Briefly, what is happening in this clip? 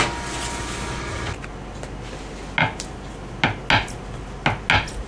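Irregular sharp clinks and knocks of kitchen utensils and pans, some coming in quick runs of several.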